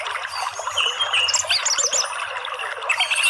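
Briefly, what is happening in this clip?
Orange-headed thrush singing: a run of varied warbling phrases with quick rising and falling whistles, broken by short pauses, over a steady hiss.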